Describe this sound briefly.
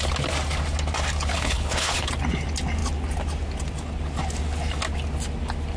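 A person chewing a mouthful of burger close to the microphone: small irregular wet clicks and smacks of the mouth, over a steady low hum.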